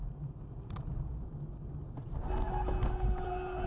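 Engine and road rumble inside a car, then a steady horn blast for about a second and a half, cut off by a loud crash as the car hits the side of a box truck.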